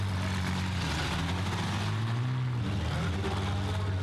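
Several pickup truck engines running hard while racing, overlapping, their pitch rising and falling as the trucks accelerate and back off.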